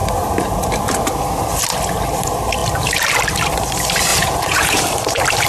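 Hands working through shallow muddy paddy water, feeling in the mud for fish: soft sloshing with small splashes and trickles now and then, over a low steady background noise.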